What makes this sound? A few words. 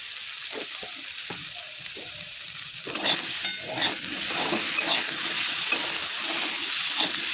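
frying food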